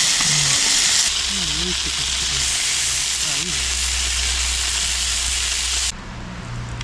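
Thin-sliced meat sizzling as it fries, a steady hiss that cuts off suddenly about two-thirds of the way through, leaving a quieter low hum.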